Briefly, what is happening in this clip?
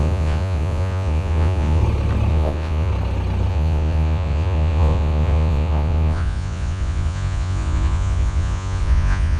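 Diesel engine of a JCB 3DX backhoe loader running as it drives.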